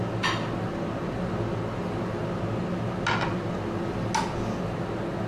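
Three short, sharp clicks, each about a second or more apart, over a steady low hum.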